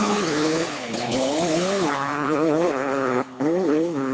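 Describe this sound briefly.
KTM 250 SX single-cylinder two-stroke motocross bike being ridden hard, its engine pitch repeatedly climbing and dropping as the throttle opens and shuts through gear changes.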